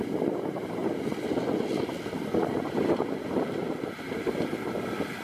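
Maxxi HD NDR 85 rice combine harvester running steadily while cutting and threshing standing rice, a continuous mechanical hum of engine and threshing drum.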